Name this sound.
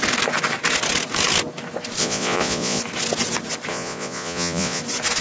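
scrubbing brush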